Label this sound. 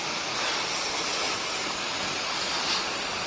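motorcycle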